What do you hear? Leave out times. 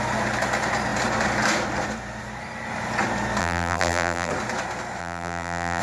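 Automated side-loader garbage truck at work, its diesel engine revving up and down as the hydraulic arm lifts and dumps curbside bins, with several knocks and bangs.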